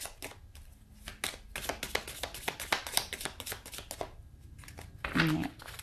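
A deck of round oracle cards being shuffled by hand: a quick run of light card clicks and slides, with two short pauses, as the cards are shuffled until one comes loose to be drawn.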